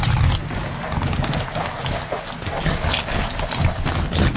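Fillet knife cutting along a steelhead's backbone, with a steady run of small crackles as it slices through the rib bones, over an uneven low rumble.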